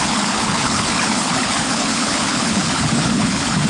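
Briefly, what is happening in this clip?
A steady, even rushing noise with no clear engine tone and no separate events, holding one level throughout.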